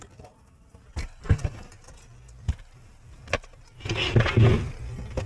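Handling noise as a computer case is turned over on a table: a few faint separate knocks and taps, then a louder cluster of bumps and rubbing about three and a half seconds in.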